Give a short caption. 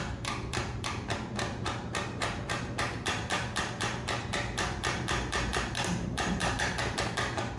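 Fingers tapping on the plastic-wrapped back of a new smartphone.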